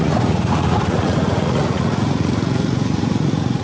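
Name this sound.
rumble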